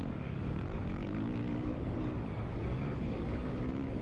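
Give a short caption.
Dirt bike engine ridden hard around a motocross track, its pitch rising and falling again and again as the rider opens and closes the throttle, over a constant low rumble.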